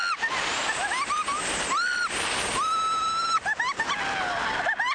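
Riders screaming on a steel roller coaster over heavy wind rush on the microphone: several long, held screams, then a run of short yelps near the end.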